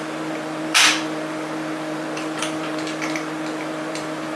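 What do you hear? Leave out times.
A 28BYJ-48 geared stepper motor, driven from a Raspberry Pi by an Adafruit Motor HAT, running with a steady hum.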